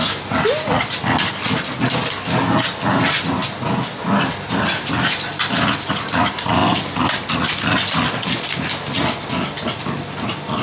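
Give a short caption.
A bulldog and a smaller fluffy dog play tug-of-war with a rope toy: dog growls and scuffling, with many sharp clicks and taps as they move on a hardwood floor.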